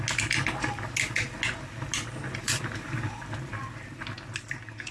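Scattered small clicks and pops at a steel pot of soup, several a second at first and then thinning out, over a steady low hum.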